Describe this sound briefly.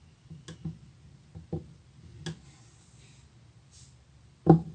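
Hands handling a small play-dough table on a desk: scattered soft taps and knocks on the tabletop.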